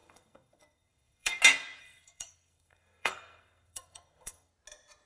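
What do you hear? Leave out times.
Metal clanks and clinks from working on a table saw: the steel throat plate lifted out and set down on the saw table, and a wrench on the blade arbor nut as the blade is taken off to fit a dado stack. Several separate sharp knocks.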